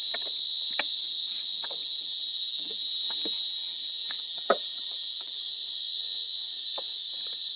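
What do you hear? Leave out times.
Steady high-pitched drone of an insect chorus, with scattered light clicks and taps from handling the stopped brush cutter.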